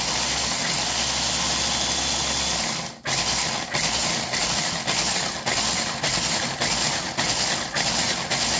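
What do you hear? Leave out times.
Food processor grinding cooked, brittle eggshells into fine crumbles.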